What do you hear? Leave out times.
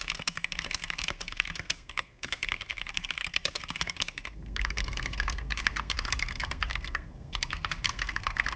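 Continuous typing on a Drop x OLKB Preonic ortholinear mechanical keyboard with Kailh linear switches in a machined aluminium case. Keystrokes come in a fast, irregular clatter, broken by a few brief pauses.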